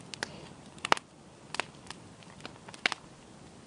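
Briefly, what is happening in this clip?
Wood campfire in a stone fire ring crackling.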